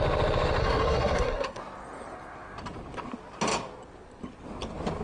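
Motorcycle engine idling with a steady, rapid pulse that stops suddenly about one and a half seconds in, leaving a much quieter background. A single sharp clack about three and a half seconds in.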